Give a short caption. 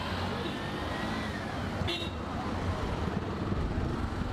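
Street traffic made mostly of auto-rickshaw engines running close by.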